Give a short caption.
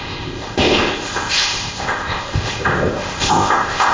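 Celluloid-type table tennis ball struck by paddles and bouncing on the table during a doubles rally: a run of sharp clicks.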